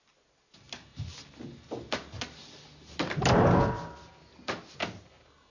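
A few footsteps and light knocks, then a door slammed hard about three and a half seconds in, ringing briefly, followed by a few more knocks.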